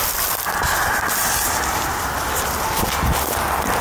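Handling noise from a camera being passed from hand to hand, with a few soft footsteps on grass. It is a steady rustling hiss with faint scattered ticks, several of them in the last second.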